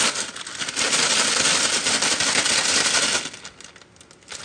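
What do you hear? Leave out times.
Plastic zip-top bag crinkling as it is worked by hand to coat pumpkin seeds in seasoning. The crinkling comes in bouts.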